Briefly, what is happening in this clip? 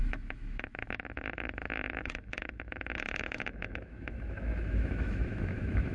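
Car interior while driving on wet roads: a steady low engine and road rumble with frequent short rattles and clicks, the rattling that the uploader apologises for.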